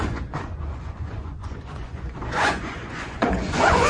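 Zipper of a padded soft gun case being pulled open in short strokes, faint at first, with one brief pull a little past the middle and more near the end.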